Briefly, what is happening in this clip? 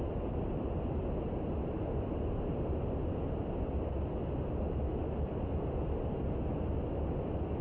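Brown noise: a steady, deep, even hiss weighted to the low end, unchanging throughout.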